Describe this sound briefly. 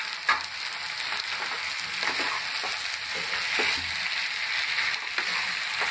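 Quartered idlis sizzling as they are stir-fried with vegetables and sauces in a hot pan, with a steady sizzle throughout. A wooden spatula scrapes and knocks against the pan again and again as they are tossed.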